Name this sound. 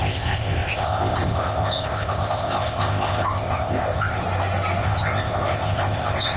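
diesel engine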